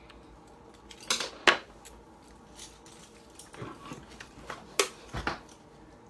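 Clicks and clatters of small hard makeup products and containers being handled, picked up and set down on a table: a handful of separate sharp knocks, the loudest just under one and a half seconds in.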